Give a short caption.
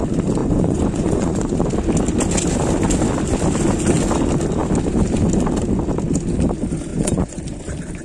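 Mountain bike riding down a dirt trail: wind buffeting the microphone over the rumble of tyres on dirt, with occasional sharp clicks and rattles.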